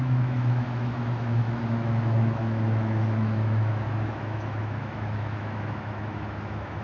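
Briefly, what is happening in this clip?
A steady low hum with an even hiss over it, like a fan or distant traffic running without a break.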